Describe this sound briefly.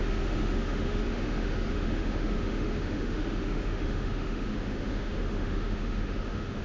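Heavy truck diesel engine idling steadily, a constant low hum that does not rise or fall.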